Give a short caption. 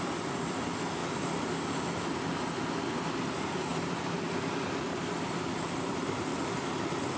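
Steady drone of a Dynamic WT9 ultralight's piston engine and propeller, heard inside the cockpit in flight, with a thin high whine running over it.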